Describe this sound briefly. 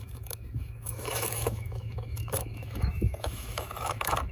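Hard plastic clicks, scrapes and rattles of a pool-robot filter basket being handled: clips unlatched and a mesh panel filter pulled out.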